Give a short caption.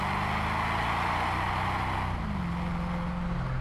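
Mercedes-Benz SL55 AMG's supercharged V8 accelerating through the gears.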